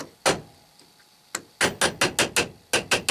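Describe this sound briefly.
Small hammer striking a brass rod used as a drift, driving a number-two taper shaft out of a small ball bearing held in a vise. A few separate metallic blows come first.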